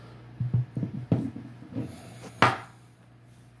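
A few light knocks and clicks of handling, the sharpest about two and a half seconds in, over a steady low hum.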